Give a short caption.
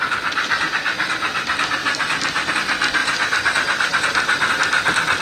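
Model Dapol GWR Large Prairie tank engine's DCC sound decoder (ESU LokSound with Jamie Goodman's steam sound file) playing rapid, even steam exhaust chuffs through its small smokebox speaker.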